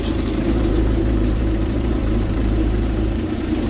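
John Deere 5070M tractor's four-cylinder diesel engine running steadily as the tractor drives across a field, heard from inside the cab. The deep rumble briefly drops a little about three and a half seconds in.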